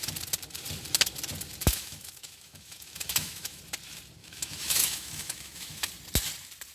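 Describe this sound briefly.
Wood fire burning in a mud-and-straw bread oven, with dense, irregular crackling and sharp pops.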